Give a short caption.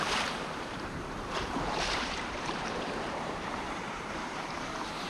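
Ocean surf breaking and washing around the camera at water level, rising and falling in surges as each wave comes through, with wind buffeting the microphone.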